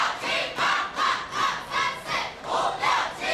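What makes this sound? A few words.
chanting group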